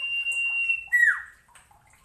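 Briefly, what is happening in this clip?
Common iora (sirtu/cipoh) singing.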